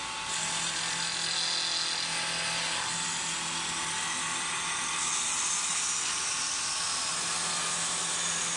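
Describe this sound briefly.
Automatic wood-turning lathes for rolling pins running: a steady, loud mechanical hiss and whir of motors and turning wood.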